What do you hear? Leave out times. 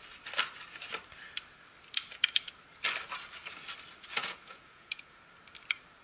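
Small brass pieces clinking and clicking as they are handled at a shooting bench.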